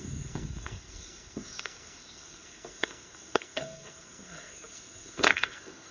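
Scattered clicks and knocks of a car's road wheel being refitted by hand, its wheel nuts going onto the studs, with one louder knock near the end.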